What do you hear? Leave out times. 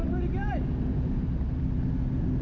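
Light aircraft's engine and propeller droning steadily, heard from inside the cabin, with wind noise over it.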